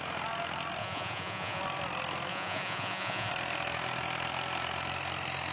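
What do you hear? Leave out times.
Old-model Universal U530 tractor's diesel engine running steadily while it pulls a rotavator through the soil, growing louder as the tractor comes closer.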